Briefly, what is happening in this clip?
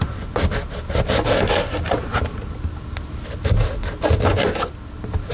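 Folding pocket knife with a slim 4-inch D2 steel blade slicing a lemon into rounds.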